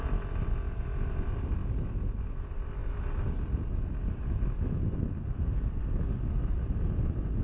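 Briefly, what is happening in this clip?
Suzuki Burgman Street 125 scooter's single-cylinder engine accelerating at full throttle on a top-speed run.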